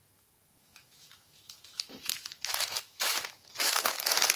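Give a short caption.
Small plastic baggies of diamond-painting drills crinkling as they are handled and pulled from a larger clear plastic bag.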